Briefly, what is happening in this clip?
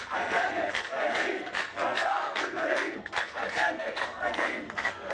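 A crowd of protesters chanting together in a loud, rhythmic call.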